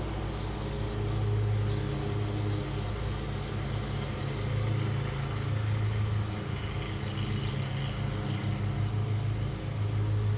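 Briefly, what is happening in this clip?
Lawn mower engine running steadily at a constant pace, with a low, even hum that swells and eases a little in loudness.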